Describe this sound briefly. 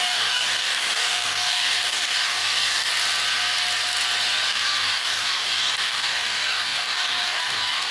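Model freight train wagons rolling past on the track, their wheels making a steady mechanical clatter with many small clicks.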